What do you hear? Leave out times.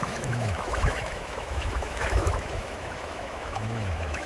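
Wading through shallow river water: irregular sloshing and splashing from the steps over a steady sound of running stream water.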